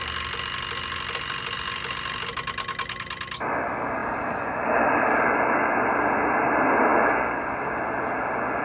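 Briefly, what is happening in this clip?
Shortwave receiver static from a Yaesu FTDX-3000 HF transceiver being tuned across the 20-meter amateur band: steady hiss with a few slow swells and no clear stations, the sound of a band nearly dead during the solar minimum.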